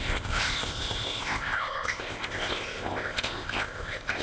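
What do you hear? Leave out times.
Ice skate blades scraping and carving on an outdoor rink, a steady gritty scrape with short sharper strokes.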